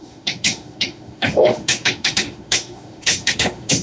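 Chalk writing on a blackboard: a quick, uneven run of sharp ticks and short scratches, about four a second, as each stroke of a letter hits the board.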